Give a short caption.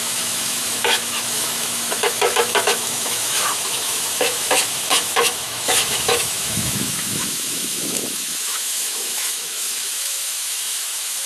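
Cauliflower rice, chicken and eggs sizzling steadily on a hot flat-top griddle, with the sharp clicks and scrapes of a metal spatula on the griddle plate.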